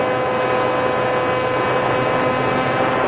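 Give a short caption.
Electric motor and propeller of a Sky Surfer RC glider whining steadily over heavy wind rush on the onboard camera's microphone.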